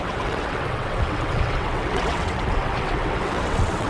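Steady rush of a small creek's running water, with one light knock about three and a half seconds in.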